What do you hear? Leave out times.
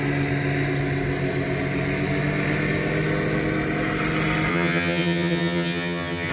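Passing lake freighter's engines droning.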